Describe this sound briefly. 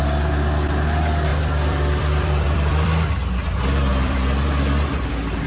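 Off-road UTV's engine running steadily as the vehicle drives along a dirt track.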